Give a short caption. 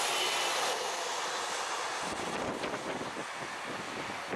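Two short horn blasts from an approaching passenger train.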